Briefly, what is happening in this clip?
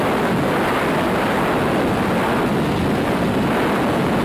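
Loud, steady wind roar over a 2001 Yamaha YZF-R6's 600cc inline-four running at high revs near full throttle, at roughly 120 to 150 mph.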